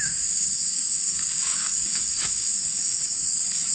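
Steady, high-pitched chorus of insects such as crickets, with a short falling chirp right at the start and a few faint clicks.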